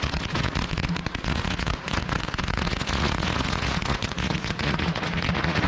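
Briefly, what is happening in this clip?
Long strings of firecrackers going off in a continuous rapid crackle of pops, with a low drumbeat underneath.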